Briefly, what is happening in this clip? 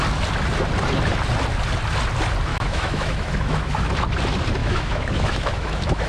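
A boat under way, with a steady rumble and rushing water, and wind buffeting the microphone.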